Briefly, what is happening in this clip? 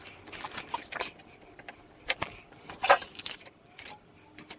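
Hand tools and a wooden round being handled on a tiled workbench: scattered clicks, knocks and clatter as things are picked up and set down, with quiet pauses between.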